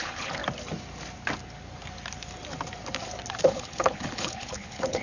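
Wet cast net being handled against the bamboo slats of a wooden boat as a fish is worked free of the mesh: scattered rustles with short clicks and knocks.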